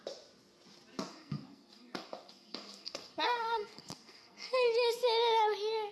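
A small ball knocking and bouncing on a hardwood floor, several separate sharp taps. From about three and a half seconds in, a child's high-pitched drawn-out vocal sounds come in, loudest near the end.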